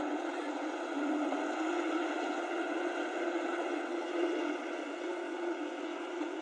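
Loaded tipper truck's diesel engine running steadily as it pulls away along a dirt track, heard as a thin, hissy drone.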